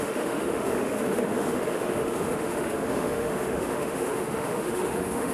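Steady rolling and wind noise of a bicycle ridden fast along an asphalt road, an even rush with no separate events.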